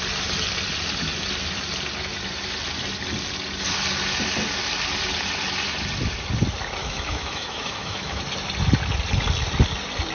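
Thin strips of goat steak frying in oil in an aluminium pot over a wood fire: a steady sizzle that grows louder about three and a half seconds in. A few low knocks come in the second half.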